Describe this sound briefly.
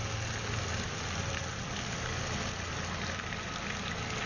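Outdoor street ambience on a wet, slushy road: a loud, steady hiss of traffic with a low rumble of wind on the microphone.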